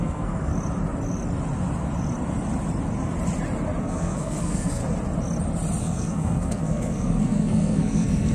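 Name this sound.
ambient noise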